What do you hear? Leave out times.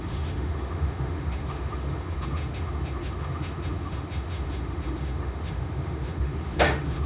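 Kitchen knife cutting fresh vegetables.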